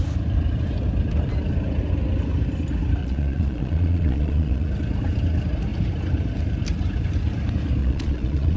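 Small boat's outboard motor running steadily at trolling speed: a low, even rumble, with a few faint clicks over it.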